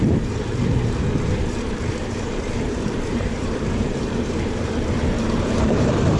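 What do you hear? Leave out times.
Wind buffeting an action camera's microphone while cycling along a road: a gusting low rumble with a few faint clicks.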